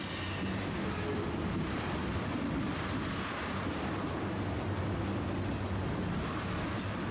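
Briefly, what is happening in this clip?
Ethanol tank cars of a freight train rolling past: a steady rumble and clatter of steel wheels over the rails.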